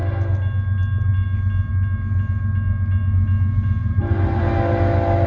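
Diesel freight locomotive's multi-chime air horn sounding for a grade crossing: a blast that ends just under half a second in, then after a pause of about three and a half seconds another long blast. In the pause a crossing bell rings at about three strokes a second, over a steady low rumble.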